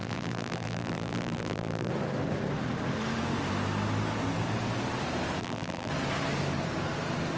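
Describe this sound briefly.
Steady street traffic.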